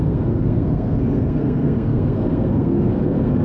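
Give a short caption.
Several motorcycle engines running at low speed among a group of bikes.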